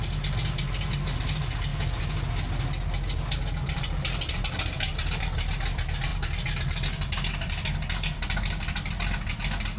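Classic car engine running loudly, a steady low exhaust rumble with a rough edge, which stops abruptly at the end.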